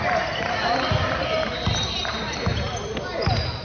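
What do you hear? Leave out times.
A basketball bouncing repeatedly on a hardwood gym floor as it is dribbled, with players' and spectators' voices in the background.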